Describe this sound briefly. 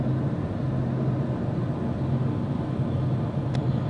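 Steady low droning hum, unchanging throughout.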